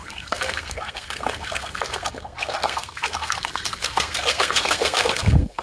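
Muddy water splashing and sloshing in a metal basin as a small plastic brush is scrubbed and swished through it in quick strokes. A short low thump comes near the end.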